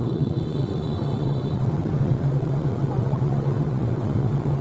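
A loud, steady low drone of running machinery. A thin high-pitched whine sounds over it for about a second and a half near the start.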